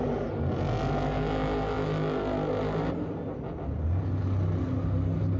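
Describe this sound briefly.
Monster truck's supercharged V8 revving hard, its pitch rising and falling.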